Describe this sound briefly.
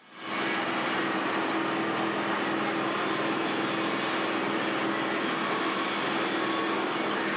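Rotary drum compost sieve (trommel screen) running: its drive motor and the turning perforated steel drum make a steady, loud mechanical noise as compost tumbles through the mesh.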